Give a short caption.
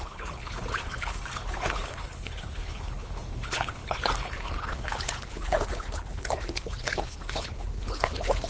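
Irregular splashing and sloshing of water as a hooked rainbow trout thrashes at the surface near the boat, over a steady low rumble.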